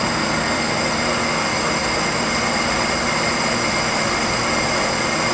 Sound effects > Other mechanisms, engines, machines
Cotton Spinner machine
The deafening sound of a cotton spinning machine dating from the 1880s. Recorded on an Edirol R-09 field recorder in August 2010 at the Manchester Museum of Science and Industry (MOSI).
textile-manufacture, mosi, machine, mills, cotton, victorian, spindle, whine, weaving